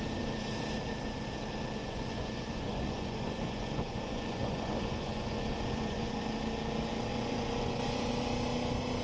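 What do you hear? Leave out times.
Motorcycle engine running at a steady cruising speed over a constant rushing noise.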